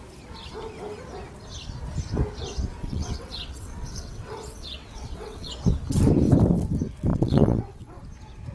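Small birds chirping again and again in the background. A louder burst of low noise comes in about five and a half seconds in and lasts nearly two seconds.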